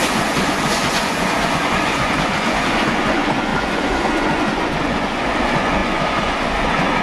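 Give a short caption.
GWR steam locomotive approaching with a regular beat from its exhaust.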